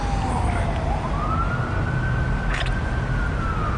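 A distant siren wailing slowly: a single tone slides down, sweeps back up a little after the first second, holds, then slides down again, over a low steady rumble.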